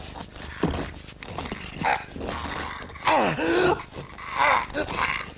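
A man's strained groans and grunts of heavy effort, several separate falling-pitched groans with breathing between them, the loudest about three seconds in: the exertion of pushing a huge boulder uphill.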